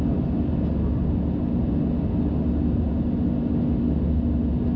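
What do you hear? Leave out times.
Airbus A320's turbofan engines running at climb power after takeoff, heard inside the cabin beside the wing: a loud, steady drone with a strong hum under it.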